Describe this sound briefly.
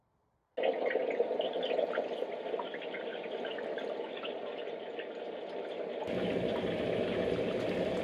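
Hot oil sizzling and crackling as a pork knuckle deep-fries in a wok.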